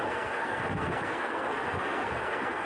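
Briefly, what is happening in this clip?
Steady rushing background noise with irregular low rumbles.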